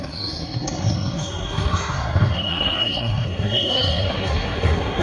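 Sneakers squeaking and feet thudding on a wooden sports-hall court as volleyball players shift in position, with several short, high squeaks and the hall's echo.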